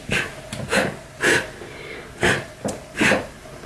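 A person blowing out candles: five short, sharp puffs of breath, one after another.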